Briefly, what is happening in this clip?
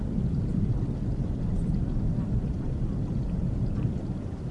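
Calm white-noise track, a steady deep rushing noise weighted toward the low end, with a few faint crackles.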